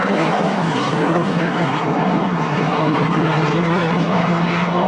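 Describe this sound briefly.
A field of four-cylinder compact short-track race cars running at pace-lap speed. Their engines rise and fall in pitch as the cars pass, swelling several times.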